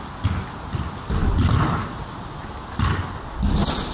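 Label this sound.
thump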